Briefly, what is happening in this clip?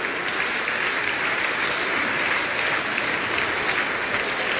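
Audience applauding steadily.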